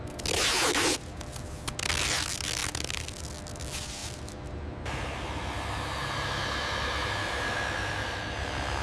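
Masking tape torn off the roll in two loud rips, the first about half a second in and the second about one and a half seconds in. From about four and a half seconds in, a hand-held rotary polisher with a wool pad buffs fuselage paint, a steady whirring hiss with a faint whine.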